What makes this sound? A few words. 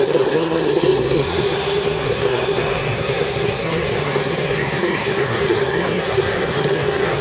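engine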